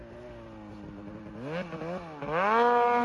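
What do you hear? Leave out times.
Polaris snowmobile engine revving hard and backing off again and again, its pitch rising and falling with each burst of throttle.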